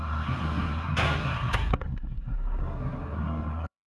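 Car engine running steadily, with a rush of noise and two sharp knocks about one and a half seconds in; the sound cuts off suddenly near the end.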